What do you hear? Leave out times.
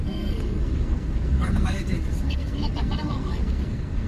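Steady low rumble of a car driving on an asphalt road, heard from inside the cabin, with people's voices talking over it.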